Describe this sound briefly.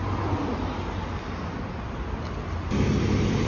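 Street traffic noise with a motor vehicle engine running close by.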